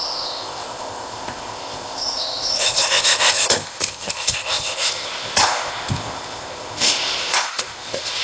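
Axe blows splitting birch logs on a chopping block: three sharp cracks about two seconds apart in the second half. A short fast rattle comes just before the first blow.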